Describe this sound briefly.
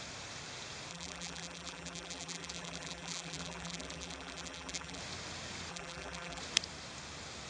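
Steady rain falling, a continuous even hiss.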